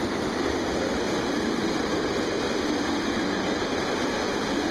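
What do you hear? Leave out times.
Electric locomotive of a container train passing close by.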